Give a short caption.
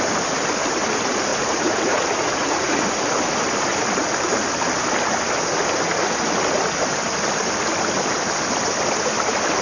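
Shallow river rushing over a rocky riffle, a steady even babble of water. Over it, a constant high-pitched drone of summer cicadas.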